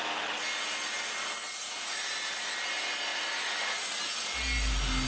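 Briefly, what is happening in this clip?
Table saw running and ripping a board, with a steady high blade whine over the cutting noise.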